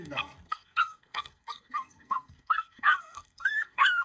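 Laika puppy yelping and whining in short high-pitched cries, about three a second, as it tries to climb onto the bed.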